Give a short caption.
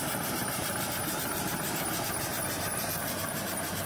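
Small homemade single-cylinder steam engine on a vertical boiler running at a quick, even exhaust beat with steam hissing. It is speeding up because the alternator's charging load has been switched off.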